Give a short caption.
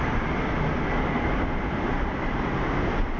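City street noise with wind rumbling on the microphone.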